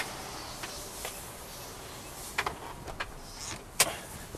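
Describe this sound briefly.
Nissan Elgrand E52's power sliding door motor whirring.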